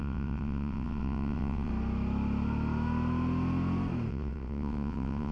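Motorcycle engine pulling up through the revs, its pitch rising for about four seconds. The revs then drop briefly with a gear change and it carries on at a steady pitch, with road and wind noise underneath.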